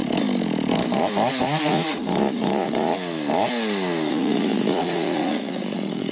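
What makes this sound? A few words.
chainsaw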